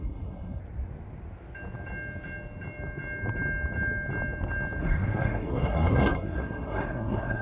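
Diesel locomotive air horn sounding a long, steady chord that starts about a second in and holds, over wind on the microphone and a low rumble that grows louder as the train approaches.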